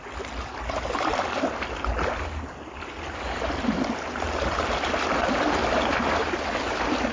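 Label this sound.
waves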